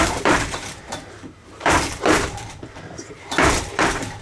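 Gloved punches smacking into a hand-held heavy punching bag: three quick double strikes, two hits close together each time, the pairs coming about every second and a half.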